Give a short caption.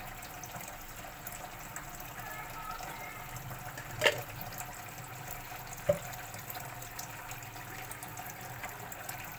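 Hands mixing and kneading freshly oiled pizza dough in a plastic bowl over a steady hiss.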